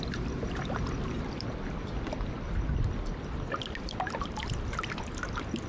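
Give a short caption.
Shallow seawater sloshing and trickling around hands and legs, with many small scattered drips and splashes over a low steady rumble.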